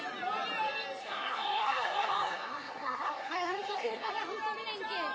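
Several people shouting and talking over one another at once, with a woman's raised voice close by; no single line of speech stands out clearly.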